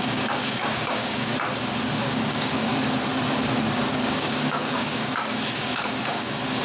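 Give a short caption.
Pad see ew stir-frying in a wok: a steady sizzle, with the metal spatula scraping and knocking against the pan at irregular moments throughout.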